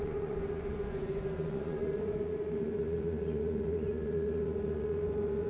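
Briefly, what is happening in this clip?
Diesel engine of a compact construction machine running steadily at working speed, with a steady whine over the engine.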